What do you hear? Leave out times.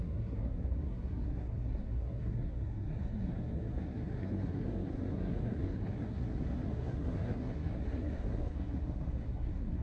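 Motorcycle cruising at steady road speed, its engine drone mixed with heavy low wind rumble on the camera microphone.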